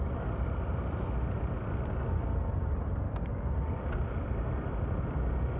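Steady rushing of wind and road noise on the microphone of a camera mounted on a moving Honda motorcycle, with the bike's engine running underneath at a steady cruising speed. A few faint ticks sound over it.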